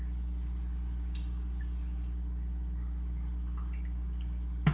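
Steady low electrical hum under quiet kitchen handling: a few faint clinks of a sauce bottle and spoon at a small bowl, then one sharp click near the end.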